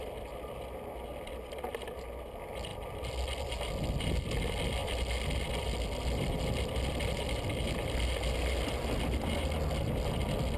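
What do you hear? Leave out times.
Bicycle riding along a city street, heard through a handlebar-mounted camera: steady wind rush on the microphone with tyre and road rumble and small rattles.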